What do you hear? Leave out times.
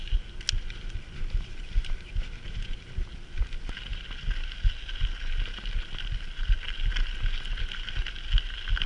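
Mountain bike on the move, its tyres giving a steady hum, with wind buffeting the camera's microphone.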